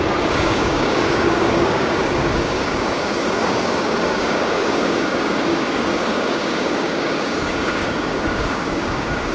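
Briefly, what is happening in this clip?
Jet engines of a Boeing 737 at takeoff power.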